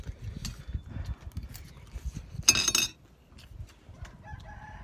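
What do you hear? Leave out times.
A rooster crowing.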